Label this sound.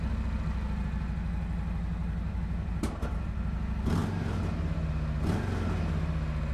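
motorcycle engine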